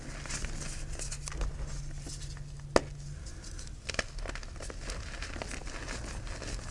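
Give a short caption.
Gym chalk crushed and squeezed by hand: dry, crunchy crumbling of chalk blocks and powder, with many scattered sharp snaps as pieces break apart.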